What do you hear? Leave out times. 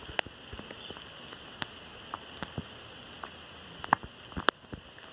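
Steady outdoor ambience.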